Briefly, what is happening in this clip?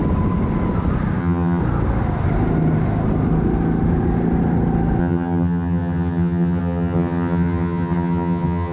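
Go-kart engine running at speed, heard from the driver's seat.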